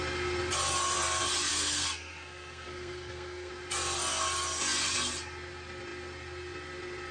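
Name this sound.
power tool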